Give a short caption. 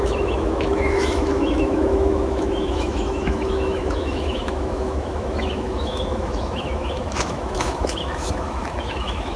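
Footsteps of people walking a woodland trail through brush, with birds chirping throughout.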